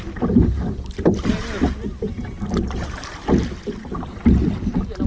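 Kayak paddling: a double-bladed paddle dipping and pulling through lake water in uneven strokes, with irregular splashes and gurgles of water around the hull.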